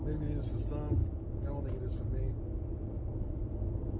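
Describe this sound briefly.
Steady low rumble of a car driving, heard from inside the cabin.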